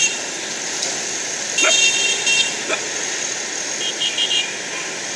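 Steady outdoor background hiss with distant vehicle horns tooting briefly three times: at the start, about one and a half seconds in, and in short choppy beeps about three and a half seconds in.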